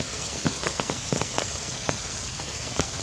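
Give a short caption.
Heavy rain falling through forest foliage: a steady hiss with many separate drops striking leaves and branches close to the microphone.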